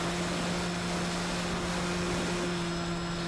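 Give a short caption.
Skywalker X5 flying wing's electric motor and propeller droning steadily in flight, heard from a camera on board, over a rush of air.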